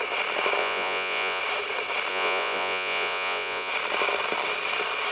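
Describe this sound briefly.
Surface noise of a vinyl record under a turntable stylus.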